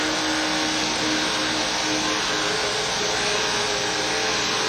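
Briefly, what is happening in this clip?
Steady hum with a hiss behind it, unchanging throughout.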